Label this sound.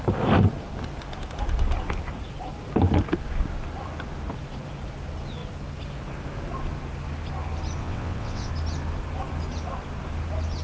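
bird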